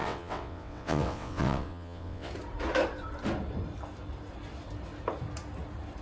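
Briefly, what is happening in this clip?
Butter sizzling faintly in a nonstick frying pan, with several short knocks and clatters scattered through it.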